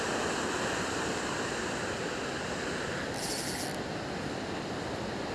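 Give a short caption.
Steady rush of river water pouring over a low dam weir.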